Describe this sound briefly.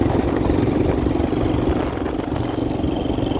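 Quad bike engine running steadily, with a few brief dips in level.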